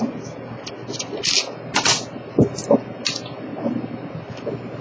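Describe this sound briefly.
Irregular sharp clicks and taps of small metal watch parts and tools being handled on a workbench.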